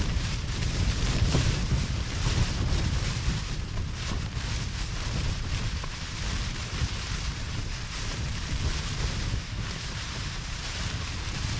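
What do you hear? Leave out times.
Strong wind gusting across the microphone: a heavy low rumble with a steady rush over it, swelling and easing with each gust.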